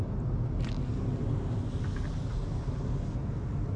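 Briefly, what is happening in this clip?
Car engine running with a steady low rumble, heard from inside the car.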